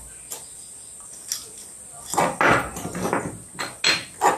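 Small plastic and metal LED bulb parts (housing, aluminium cap) being handled and set down on a workbench. A cluster of knocks and clatter comes about halfway through, followed by a few lighter clicks.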